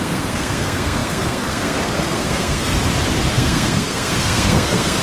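Rough sea surf breaking and rushing against a rock breakwater in strong onshore wind, with wind buffeting the microphone; the waves swell a little louder about three and a half to four and a half seconds in.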